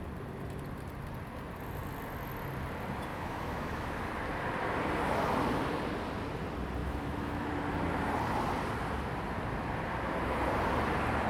Sec., Xinyi Rd., Da’an Dist. - Traffic Sound
Traffic Sound
Zoom H2n MS+XY
Taipei City, Taiwan, 28 June 2015